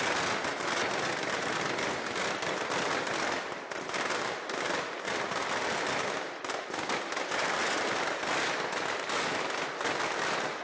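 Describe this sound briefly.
Firecrackers packed into a burning Ravana effigy going off in a loud, continuous crackle.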